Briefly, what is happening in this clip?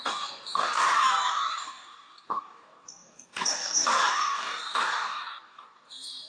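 A frontenis rally: the rubber ball is struck by rackets and smacks off the front wall and floor of the fronton.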